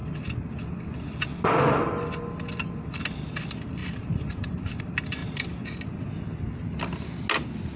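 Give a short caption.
Small metallic clicks and scrapes as nuts are spun off the studs of a Yamaha outboard's lower unit by hand, over steady low background noise.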